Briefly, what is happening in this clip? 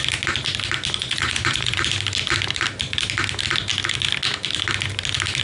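Continuous fast typing on an Iron165 polycarbonate-case custom keyboard with lubed Gateron Oil King linear switches on an ABS plate, no dampening, and GMK keycaps: a dense stream of key clacks.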